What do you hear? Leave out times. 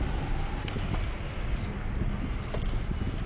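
Riding a bicycle: wind buffeting the microphone over a steady road rumble, with scattered short rattles and clicks from the bike.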